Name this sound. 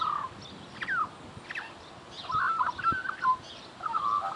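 magpie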